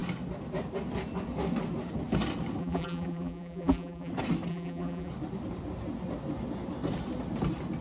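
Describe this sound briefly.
Narrow-gauge steam train running, heard from an open carriage: a steady rumble of wheels on the rails.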